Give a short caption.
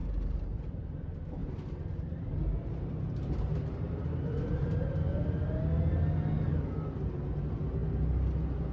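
2005 Scania L94UB bus diesel engine heard from inside the cabin, with a steady rumble and a whine that rises as the bus accelerates.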